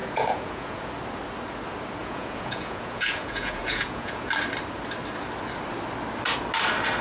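Small metallic clinks and clicks as a brass pocket watch and its chain are handled: one click near the start, a quick cluster in the middle, and the two loudest near the end.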